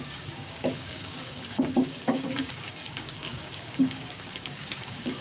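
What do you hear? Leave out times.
Egg, onion and tomato sizzling as they fry in a non-stick pan, with a wooden spatula knocking and scraping against the pan as the mixture is stirred at irregular intervals.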